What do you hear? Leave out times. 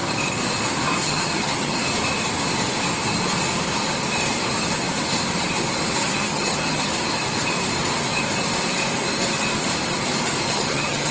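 Steady whirring hiss of a PP twine (sutli) making machine running, its rollers and winders turning.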